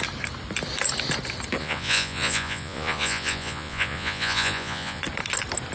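Footsteps on a paved asphalt path with many irregular light clicks and rattles, over a steady low rumble of movement.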